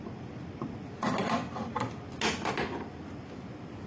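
Two short bursts of clicking and clattering, about a second in and again about two and a half seconds in: a circuit board and its wiring being handled and set down in an amplifier's metal chassis.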